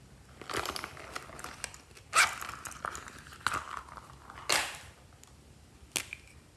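A silicone coin purse being handled and its zipper opened, with a lipstick in a clear plastic case taken out: a string of short raspy zipper and handling noises, then a few sharp plastic clicks near the end.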